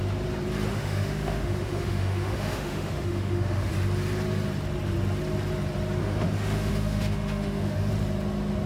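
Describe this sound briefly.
Motorboat engine running under way, with water splashing against the hull.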